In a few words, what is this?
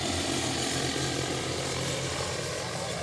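drone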